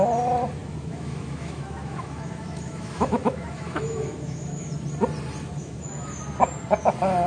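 Bangkok gamecock rooster clucking to a hen in courtship: quick runs of clucks that end in a drawn-out wavering note. A long run comes at the start and another near the end, with shorter ones in between.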